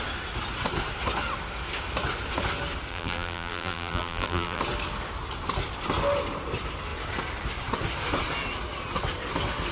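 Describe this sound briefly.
Metre-gauge freight train of covered goods wagons passing slowly at close range: a steady rumble of wheels on rail with a dense run of clattering clicks as the wheels cross the rail joints.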